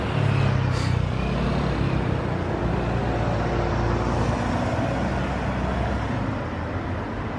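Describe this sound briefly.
Street traffic ambience.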